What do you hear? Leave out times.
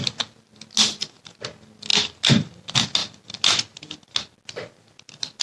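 Plastic Pyraminx puzzle being turned by hand.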